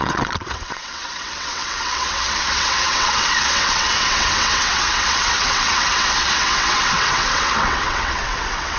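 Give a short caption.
Rider sliding down an enclosed tube water slide.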